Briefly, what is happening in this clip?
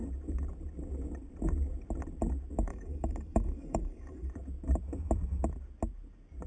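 Plastic kayak hull and fishing gear knocking and rattling while a hooked fish is fought on a bent rod, over a steady low rumble. The knocks come thick and irregular.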